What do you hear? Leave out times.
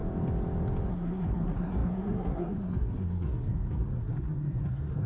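Car engine heard from inside the cabin, pulling hard on a fast drive.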